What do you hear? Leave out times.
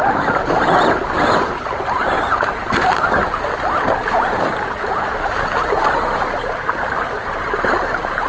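Shallow creek water babbling steadily.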